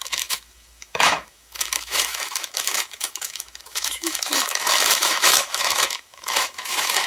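Packaging crinkling and rustling as a gift-wrapped pouch is handled and opened and a tissue-paper bundle is pulled out. There is a sharp, loud crackle about a second in and a busy stretch of crinkling around five to six seconds in.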